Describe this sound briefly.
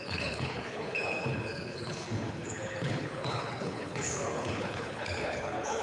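Indoor futsal play on a wooden sports-hall floor: the ball being kicked and bouncing, short high squeaks of shoes on the court, and players calling out, all echoing in the large hall.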